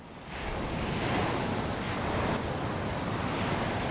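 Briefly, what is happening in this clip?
Ocean surf.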